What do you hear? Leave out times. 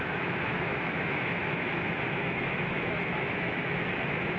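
Airbus A320 airliner's jet engines running at taxi idle as it taxis, a steady rushing jet noise with a low hum that holds at one level throughout.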